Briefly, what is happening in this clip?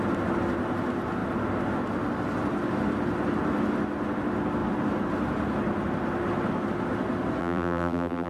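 Steady road and engine noise heard inside a car cruising at highway speed on wet pavement: a constant drone with tyre hiss, unchanging throughout.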